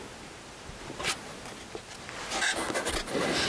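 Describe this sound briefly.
Scattered handling noises in a small room.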